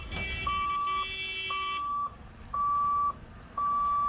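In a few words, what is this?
crossing buzzer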